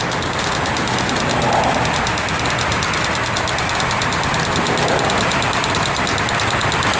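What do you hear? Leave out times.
Steady outdoor background noise, the hum of distant road traffic, swelling slightly a few times.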